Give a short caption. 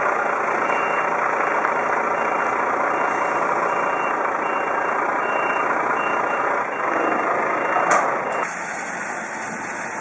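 Heavy diesel machinery running across three spliced clips. First a truck backs up with a faint repeating beep.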